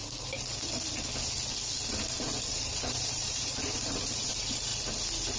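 Cubed capsicum sautéing in hot oil in a pan: a steady sizzle with a few clicks of a spatula against the pan, the sharpest about half a second in.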